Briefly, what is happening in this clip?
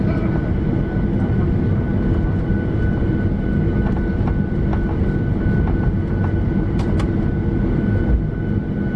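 Jet airliner cabin noise while taxiing after landing: a steady engine and airflow drone with a thin, steady high whine over it.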